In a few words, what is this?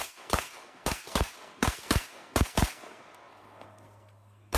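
pistol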